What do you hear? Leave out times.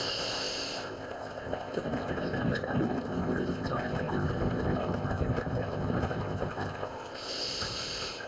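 Scuba diver breathing through a regulator underwater.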